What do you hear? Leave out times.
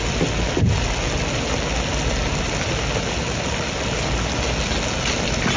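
Chicken simmering in a little water and oil in a metal pot, a steady faint sizzle.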